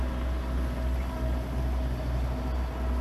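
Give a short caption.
Compact track loader's diesel engine running with its reverse alarm beeping steadily.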